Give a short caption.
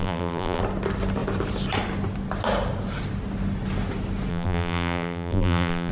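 Cardboard tablet packaging handled by hand as it is opened: light taps, clicks and rustling of card and paper.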